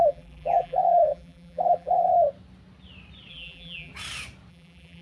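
Spotted dove cooing: a short note followed by a longer one, repeated in three phrases over the first two and a half seconds. After that, a small bird gives a quick run of high falling chirps, and there is one short burst of noise.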